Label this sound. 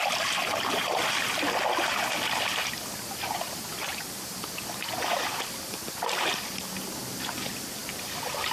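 water splashing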